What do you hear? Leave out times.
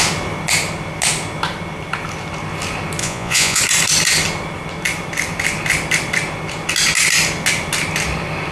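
Plastic candy-filled toy bicycles and a toy motorcycle being handled: scattered sharp clicks and taps of hard plastic, with three short bursts of rapid rattling as the small candies inside the clear plastic wheels are shaken.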